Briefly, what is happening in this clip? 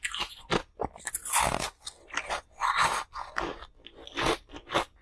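Ice being bitten and chewed close to the microphone: a dense, steady stream of sharp crunches and cracks as the ice breaks between the teeth.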